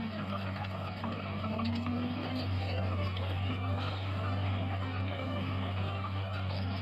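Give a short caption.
Komatsu D61EX bulldozer's diesel engine running steadily, its pitch sagging and picking back up a few times as the load changes.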